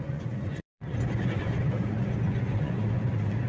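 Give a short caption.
Semi-truck driving at highway speed, heard from inside the cab: a steady low engine drone over road and tyre noise.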